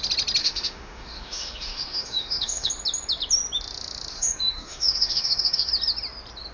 Côtes-d'Armor, France - à pied entre st Brieuc et Paimpol : les oiseaux et la mer
Tréveneuc, France, 8 April 2012, 13:00